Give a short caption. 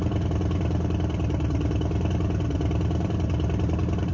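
Harley-Davidson Milwaukee-Eight 107 V-twin on a cold start, running through a Bassani Road Rage 2-into-1 short megaphone whose baffle has had its fibreglass wrap removed.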